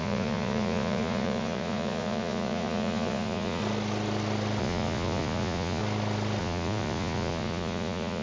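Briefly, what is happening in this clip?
Snapper Hi-Vac walk-behind lawn mower's Briggs & Stratton engine running steadily at an even speed.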